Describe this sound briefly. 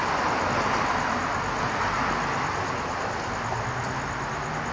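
Steady road-traffic noise.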